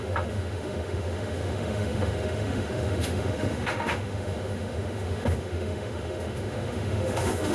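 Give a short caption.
Steady hum of a kitchen range hood's exhaust fans over a lit gas burner.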